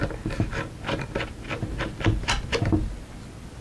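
Cocktail bottle and measuring jigger being handled over glasses: a quick run of light clicks and taps as the cap comes off and the syrup is measured out.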